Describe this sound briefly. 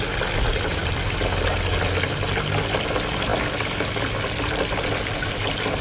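Steady sound of running, falling water.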